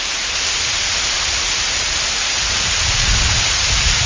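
Waterfall: water falling down a high rock face and splashing into a pool, heard as a steady rushing hiss.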